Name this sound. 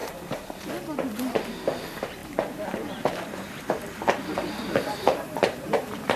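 horse hooves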